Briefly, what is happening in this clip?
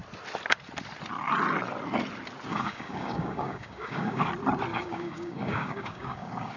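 Rottweiler puppies growling in play as they tug and wrestle together over a cloth toy, in short irregular bursts.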